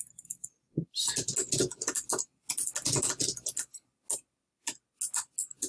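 Typing on a computer keyboard: irregular key clicks in quick runs, starting about half a second in.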